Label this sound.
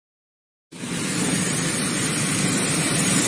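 car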